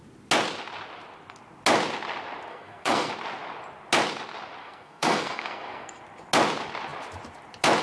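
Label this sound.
pistol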